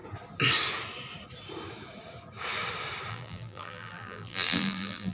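A man breathing forcefully while holding a push-up position: three hard breaths about two seconds apart, each starting suddenly, the first and last loudest.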